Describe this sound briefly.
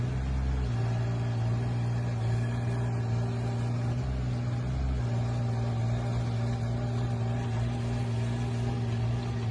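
A short run of sharp, irregular knocks.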